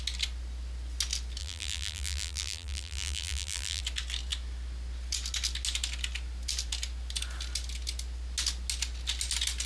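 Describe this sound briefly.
Typing on a computer keyboard: quick runs of faint key clicks, broken by short pauses between words, over a steady low hum.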